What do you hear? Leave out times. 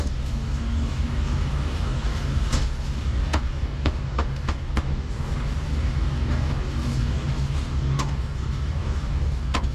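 A heavy cleaver chopping roast meat on a thick wooden chopping block, in sharp, irregular knocks. They sit over a steady low rumble.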